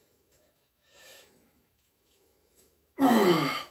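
A man's loud, effortful sigh, falling in pitch, near the end, from the strain of curling a barbell.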